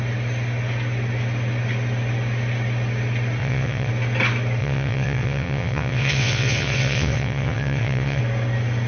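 Steady low hum of a kitchen appliance's fan motor running. A faint click comes about four seconds in, and a short hiss comes a couple of seconds later.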